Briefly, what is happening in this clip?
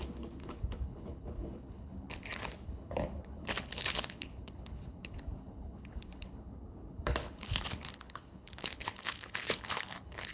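Hard plastic toy capsule balls handled and twisted open, giving scattered clicks and knocks.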